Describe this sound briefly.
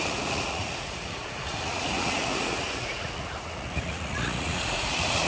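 Small Adriatic Sea waves breaking and washing up a sandy shore.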